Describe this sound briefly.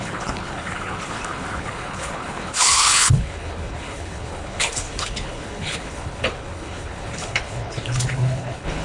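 Kitchen sounds while cooking: scattered clicks and knocks of utensils and containers.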